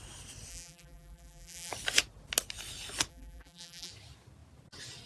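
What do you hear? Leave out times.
Close-up handling sounds of photocard packing: plastic card sleeves and a hard plastic card holder rustling and crinkling, broken by many sharp clicks and taps as the card and holder are pressed and slid into place.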